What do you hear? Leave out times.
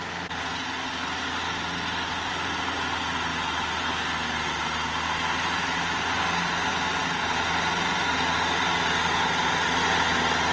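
Kubota L5018 tractor's diesel engine running steadily as it pulls a rotary tiller through the soil.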